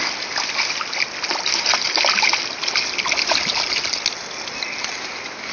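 A hooked Arctic char splashing and thrashing in shallow water as it is reeled in and pulled onto the shore stones: a run of irregular splashes that thins out after about four seconds.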